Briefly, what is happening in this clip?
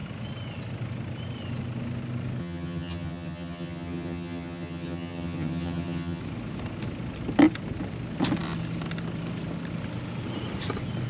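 A steady low motor hum under wind on the microphone, with scattered clicks and rattles of fishing tackle being handled and small birds chirping.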